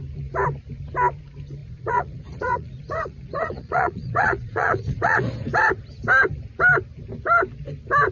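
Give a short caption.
Broody quail hen growling and grumbling.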